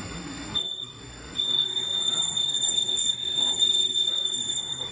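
High-pitched, steady metallic squeal from drilling rig floor machinery, starting about a second in and holding until near the end, over the rig's running noise.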